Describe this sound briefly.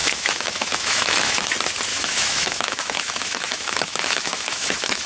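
Heavy rain falling steadily, a dense hiss with many sharp individual drop hits.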